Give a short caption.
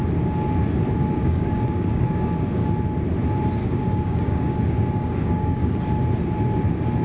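Steady roar of a Boeing 787-8 Dreamliner's engines and rushing air, heard inside the cabin on final approach, with a thin steady high tone running through it.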